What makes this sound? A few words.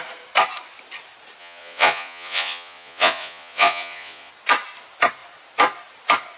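machete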